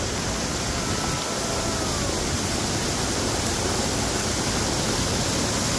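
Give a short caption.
Cucumber Falls, a woodland waterfall, pouring onto rocks and a plunge pool, heard from right beside the falling water as a loud, steady rush.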